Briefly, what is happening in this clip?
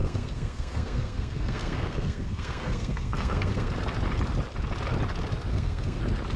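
Wind buffeting an action camera's microphone on a fast mountain-bike descent, mixed with tyre noise on the dirt trail and many short knocks and rattles of the bike over bumps.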